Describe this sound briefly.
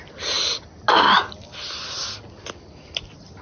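A person chewing and lip-smacking while eating rice and vegetables by hand, a steady run of small wet mouth clicks.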